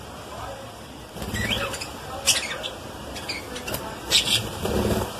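Budgerigars chirping: a few short chirps with quick pitch glides, and two sharp calls about two and four seconds in, with soft low rustling under some of them.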